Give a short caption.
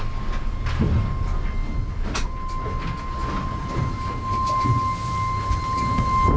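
Boat running under way: the low rumble of the Yamaha F300 outboard and the hull on the water, with a couple of sharp knocks.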